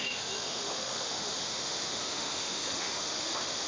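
Steady high-pitched hiss, even throughout, with a short high chirp right at the start.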